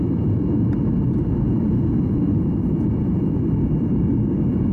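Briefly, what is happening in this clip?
Steady low rumble of engine and airflow noise inside the passenger cabin of a Boeing 737-800 in flight, unchanging throughout.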